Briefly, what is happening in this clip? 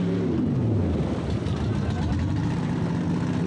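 Mud bog trucks' big engines at full throttle, revving up and falling away several times as they power through the mud pit.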